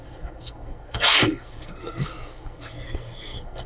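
A cardboard trading-card box handled and slid on a mat: one brief rubbing scrape about a second in, with a few faint light clicks.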